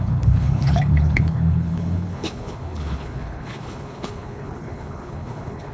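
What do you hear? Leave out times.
Water swishing and dripping as a freshly drilled metal piece is rinsed in a dish of quenching water.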